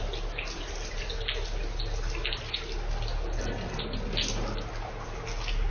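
Water churned by the electric narrowboat's propeller inside a canal tunnel: a steady wash with irregular short splashy spatters several times, over a low steady hum.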